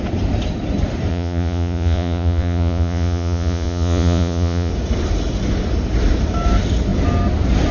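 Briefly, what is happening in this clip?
Freight train of autorack cars rolling past: a steady, loud, low rumble with scattered clacks of the wheels over the rails.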